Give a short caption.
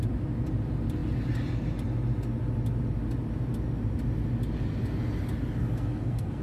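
Liebherr 1090-4 mobile crane driving at highway speed: its engine drones steadily under road and tyre noise, heard from inside the cab.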